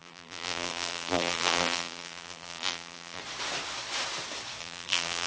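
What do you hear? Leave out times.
Thin plastic grocery bag being handled.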